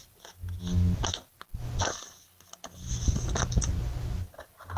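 Light clicks of a trading card being handled over a countertop. Under them a low electrical buzz cuts in and out several times.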